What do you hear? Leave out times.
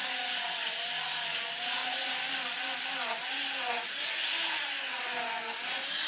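Handheld electric sander running on ipil wood, its motor whine dipping and rising as it is pressed and moved over the board.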